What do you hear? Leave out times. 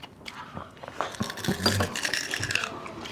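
Close-miked eating sounds: chewing and mouth smacks from people eating, with spoons and chopsticks clicking against plates and bowls, and a few louder, longer mouthfuls.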